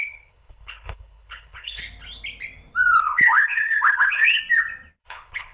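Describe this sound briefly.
White-rumped shama (murai batu) singing.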